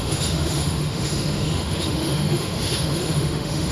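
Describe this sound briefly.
Madrid Metro electric train running along the track: a steady, loud rumble of wheels on rail.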